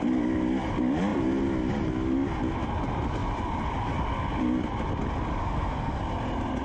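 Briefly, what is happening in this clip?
Husqvarna TE300i 300 cc two-stroke dirt bike engine running under load on a trail, its pitch rising and falling again and again as the throttle is worked.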